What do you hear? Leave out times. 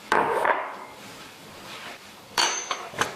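Kitchen handling: several sharp clicks and knocks of crockery and cupboard doors.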